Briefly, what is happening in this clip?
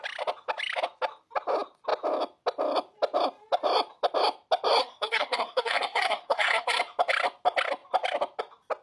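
Chukar partridge calling in rapid runs of short, repeated chuck notes.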